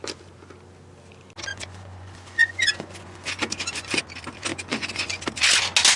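A scissor jack being cranked down under a lawn tractor, letting its weight back onto the wheel. It makes a run of sharp metal clicks and ticks, a short squeak, and a louder scraping rush near the end.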